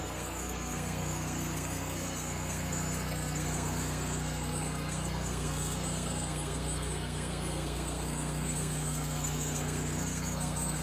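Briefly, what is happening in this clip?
Ride-on floor grinder running steadily as its heads grind a wet concrete floor: a continuous motor hum under a rough grinding noise.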